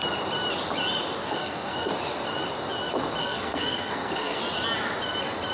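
Steady, high-pitched drone of insects, with a short high chirp repeating about twice a second and a few faint clicks.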